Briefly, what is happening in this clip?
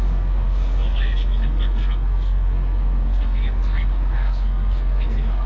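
Steady low rumble of idling diesel trucks.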